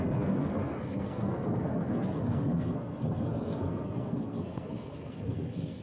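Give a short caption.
Long rumble of thunder, slowly fading.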